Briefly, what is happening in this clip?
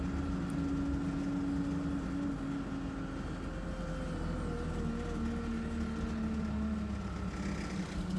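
Wright StreetLite single-deck bus's diesel engine heard from inside the saloon, pulling away and accelerating, its note rising and falling as it changes up through the gears.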